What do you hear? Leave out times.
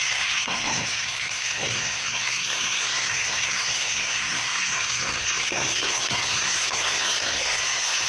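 Sliced red onion and garlic sizzling in hot oil in a wok, a steady frying hiss with scattered small crackles.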